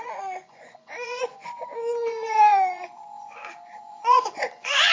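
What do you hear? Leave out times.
Baby crying in frustration: two drawn-out wails.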